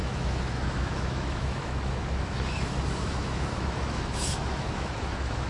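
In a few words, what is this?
river water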